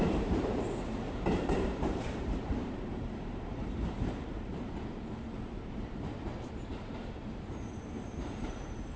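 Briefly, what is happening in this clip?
Seibu 20000-series electric train pulling out of the station.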